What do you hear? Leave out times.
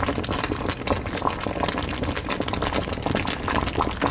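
Thick chicken mole sauce boiling in a saucepan, a steady stream of small bubbling pops.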